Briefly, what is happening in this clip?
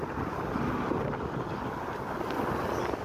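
Wind buffeting a phone microphone: a steady, loud rumbling roar.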